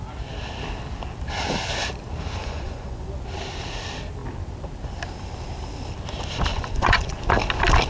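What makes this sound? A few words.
footsteps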